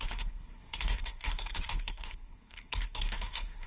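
Typing on a computer keyboard: quick runs of keystrokes, a short pause a little past halfway, then more keystrokes.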